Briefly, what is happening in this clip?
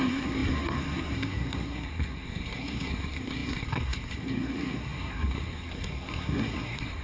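Can-Am Outlander XXC ATV engine running under constantly changing throttle, its pitch rising and falling as the rider works the trail.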